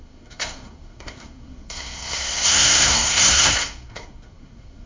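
Cordless drill driving a self-tapping screw into the sheet-metal light fixture. It runs for about two seconds, louder in its second half, then stops as the screw seats. A single click comes shortly before.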